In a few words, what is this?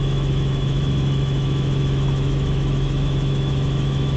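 helicopter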